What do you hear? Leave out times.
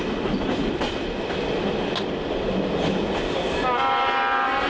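Horn of a ČKD class 749/751 diesel locomotive hauling the train, heard from a coach.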